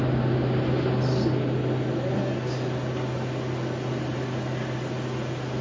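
A steady low mechanical hum with an even hiss, with a faint light click about a second in and another a little before the middle.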